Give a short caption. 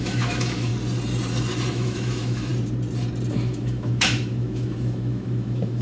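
Scattered clinks and knocks of bowls and kitchen utensils being handled.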